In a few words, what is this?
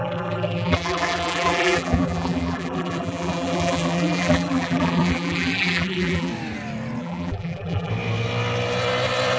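race car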